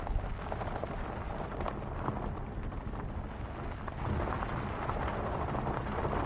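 Mercedes-Benz GLE SUV creeping over a loose gravel track: tyres crunching and crackling on small stones over a low, steady rumble.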